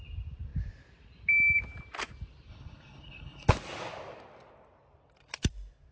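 Shot timer's start beep, then about two and a quarter seconds later a single shot from a Walther PDP pistol, loud and sharp, with a fading echo for about a second. Two sharp clicks follow near the end.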